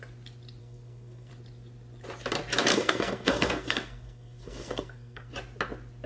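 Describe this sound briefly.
Chopsticks clicking and tapping against a plastic lunch container.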